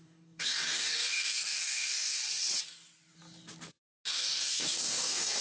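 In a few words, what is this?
circular saw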